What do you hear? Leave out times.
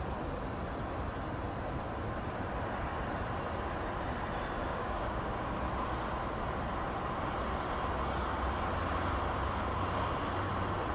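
Continuous traffic on a distant busy motorway: a steady low rumble and tyre hiss with no single vehicle standing out.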